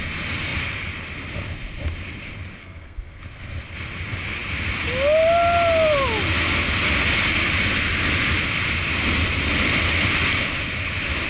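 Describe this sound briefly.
Skis running through powder snow, with wind rushing over the camera's microphone.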